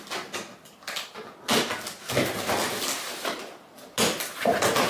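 Cardboard box being pulled open by hand, the cardboard tearing and scraping in several rough bursts, the strongest starting just under two seconds in and again about four seconds in.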